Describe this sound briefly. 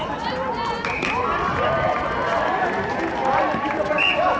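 Netball players and courtside spectators calling and shouting during play, with running footsteps and short sharp knocks on the hard court.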